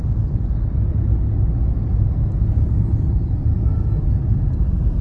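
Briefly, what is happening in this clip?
Steady low rumble of a car moving in slow city traffic among motorbikes, heard from inside the car.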